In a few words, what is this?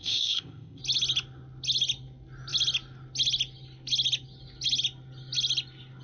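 budgie chick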